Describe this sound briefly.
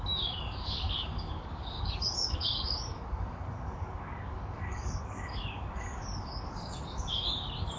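Small garden birds chirping busily and without a break.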